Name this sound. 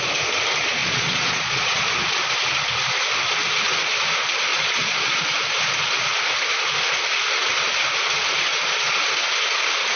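rain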